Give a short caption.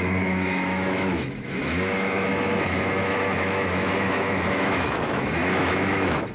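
Boat driven by a 650cc two-stroke jet ski engine running hard at speed. Its note drops and climbs back several times as the throttle is eased and reopened, over a steady rush of water.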